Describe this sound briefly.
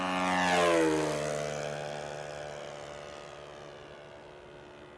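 Saito 1.00 four-stroke glow engine of a Hanger 9 P-40 model airplane, breathing through a Keleo exhaust, running in flight.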